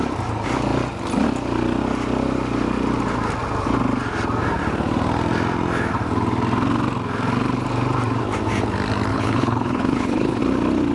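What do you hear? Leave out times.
Suzuki DR-Z400SM's single-cylinder four-stroke engine running under a rider, its pitch rising and falling as the throttle opens and closes. Frequent short knocks and rattles come from the bike over rough ground.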